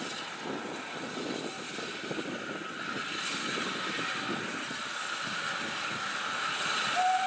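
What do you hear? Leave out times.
Steam locomotive running with a steady hiss of steam, growing louder.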